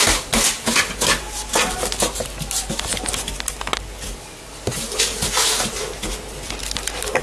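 Hands patting and pressing a buttered crushed-biscuit base into a metal baking tray: irregular light taps and clicks, quick and close together at first, then sparser.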